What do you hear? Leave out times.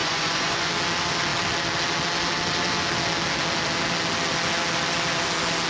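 Multirotor camera drone's motors and propellers running: a steady whirring hum of several pitches that drift slightly up and down together, over an even hiss.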